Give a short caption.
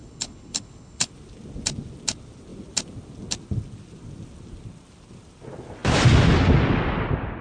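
Rain and low rolling thunder, with laptop keys clicking at an uneven pace over them.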